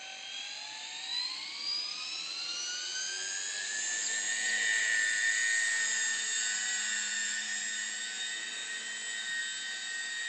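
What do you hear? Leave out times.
JR Voyager E electric RC helicopter spooling up.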